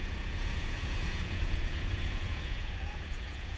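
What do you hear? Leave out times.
Go-kart engine heard from on board, its pitch rising and falling again and again as the kart speeds up on the straights and slows for the corners, over a steady hiss.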